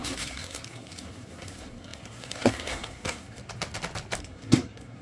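Clear plastic packaging crinkling and small items clicking as they are handled on a tabletop, with two louder knocks, one near the middle and one near the end.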